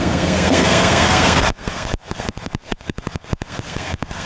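1960 Pontiac Catalina's 389 V8 idling fast with the choke set, warming up after a cold start. About one and a half seconds in, the steady hum changes abruptly to a choppy run of separate pulses, about eight a second.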